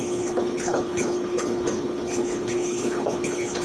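Metal fork stirring dry pancake ingredients (flour, salt, baking powder) in a mixing bowl. The fork gives light, irregular clicks against the bowl's side.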